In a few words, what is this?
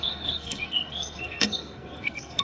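lathe chuck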